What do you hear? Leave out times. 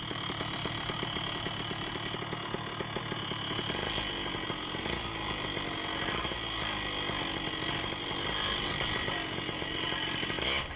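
Paramotor engine and propeller running at high power.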